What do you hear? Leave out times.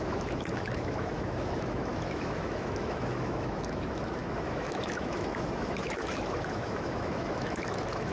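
Shallow river water running over and around rocks in a steady rush, with brief sharp ticks here and there.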